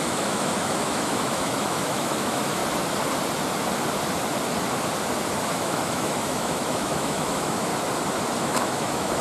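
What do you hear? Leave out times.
Steady rush of flowing water from a mountain stream and waterfall.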